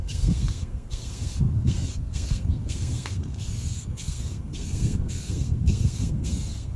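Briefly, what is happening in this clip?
Aerosol can of clear spray paint hissing steadily as a coat is sprayed onto a plastic headlight lens, over a fluctuating low rumble of wind on the microphone.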